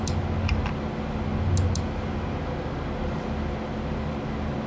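Sharp clicks from computer mouse buttons and keys, about six in quick pairs within the first two seconds, over a faint low room hum.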